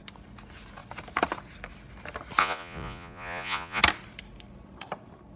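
Irregular plastic clicks, taps and rustles of scented markers and their caps being handled, about a dozen sharp clicks with the loudest cluster about four seconds in.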